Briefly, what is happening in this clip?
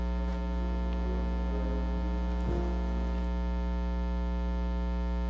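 Steady electrical mains hum: a low hum with a ladder of buzzing overtones above it, unchanging throughout and louder than anything else.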